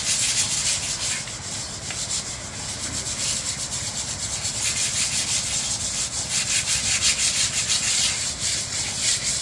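Several hands scrubbing and scraping old paint off a concrete elephant statue, a continuous scratchy rubbing made of rapid, overlapping strokes.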